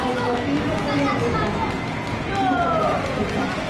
Soundscapes > Indoors
Arcade games area. (Take 1) I made this recording in Xentro mall, located in Calapan city (Oriental Mindoro, Philippines). One can hear the atmosphere of the noisy arcade games area, with kids and teen-agers playing. Recorded in August 2025 with a Zoom H5studio (built-in XY microphones). Fade in/out applied in Audacity.